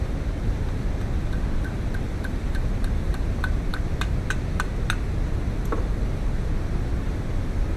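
Steady low rumbling background noise. Over it come about a dozen light ticks, roughly three a second, between about one and a half and four and a half seconds in, and one more a second later.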